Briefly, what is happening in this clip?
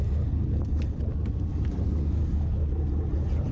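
Sportfishing boat's engine droning steadily underway, with wind buffeting the microphone.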